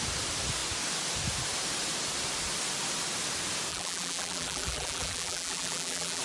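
Lower Calf Creek Falls, a tall waterfall plunging into its pool, gives a steady, even rush of falling water. A few brief low rumbles come and go underneath.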